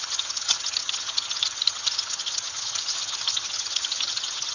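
Ribeye steak sizzling in hot oil in a pan, searing on its first side to build a crust: a steady hiss with many small crackling pops of spattering fat, one sharper pop under a second in.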